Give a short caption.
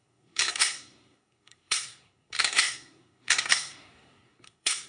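Slide and trigger of a Glock 17-pattern pistol with a 3D-printed frame being worked over and over by hand.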